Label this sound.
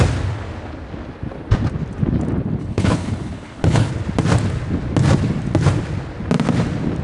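fireworks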